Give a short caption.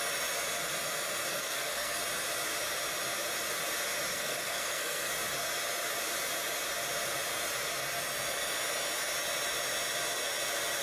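Handheld craft heat tool (an embossing-style heat gun) running steadily, its fan blowing hot air onto heat-shrink tubing to shrink it around a shoelace end.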